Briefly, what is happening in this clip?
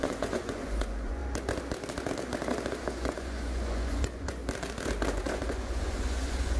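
Aerial fireworks going off continuously: dense crackling and popping from many shells bursting at once.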